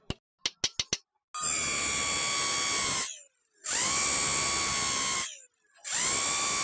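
Hand-held electric drill boring into a wooden plank in three runs of about two seconds each; each run spins up quickly to a steady high whine, then stops. Before the first run comes a quick series of about eight sharp clicks.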